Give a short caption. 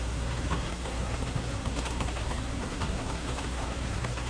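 Typing on a computer keyboard: light, irregular key clicks over a steady low hum.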